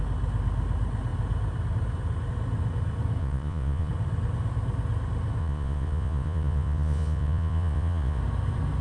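Semi truck's diesel engine running with a steady low rumble as the truck drives slowly, heard from inside the cab.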